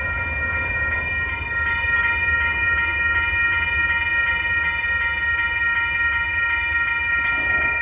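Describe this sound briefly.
Freight train of loaded coal hoppers rumbling past.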